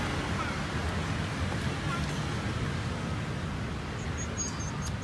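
Steady low outdoor background rumble of street traffic, with faint voices and a few short clicks near the end.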